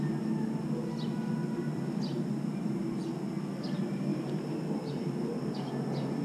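Outdoor ambience: a steady high insect drone with short, falling high chirps repeating every half second or so, over a steady low rumble.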